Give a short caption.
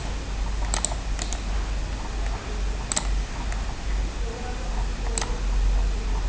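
Computer mouse clicking: about a dozen sharp, scattered single and double clicks spaced irregularly, over a steady low hum.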